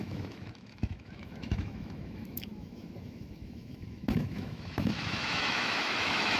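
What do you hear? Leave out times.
Aerial firework shells bursting overhead.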